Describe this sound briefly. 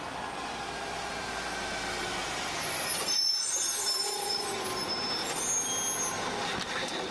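Autocar garbage truck with a New Way automated side-loader running as it drives past and pulls away.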